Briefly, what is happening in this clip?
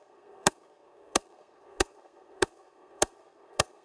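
Beretta APX 9mm striker-fired pistol being fired in steady slow fire.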